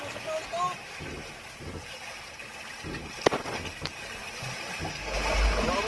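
Wind on the microphone and open sea around a small outrigger boat, with a sharp knock about three seconds in and a low wind rumble building near the end.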